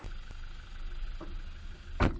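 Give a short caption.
Toyota Hilux D-4D diesel engine running steadily at idle.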